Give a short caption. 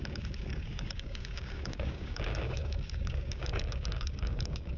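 Bicycle rattling and clattering as it rides down a rough dirt trail, with many sharp knocks from the bumps over a constant low rumble.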